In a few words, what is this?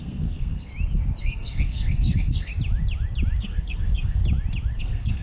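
bird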